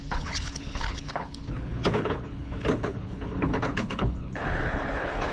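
A run of sharp metal clicks and clanks from the rear of a curtainside lorry trailer as its rear fittings are worked, over a steady low rumble. Near the end a steady rushing noise takes over.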